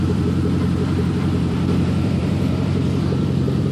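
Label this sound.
truck engine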